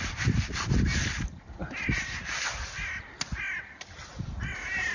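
Crows cawing, a run of about five or six harsh calls spread over a few seconds, with some low rumbling under the first calls.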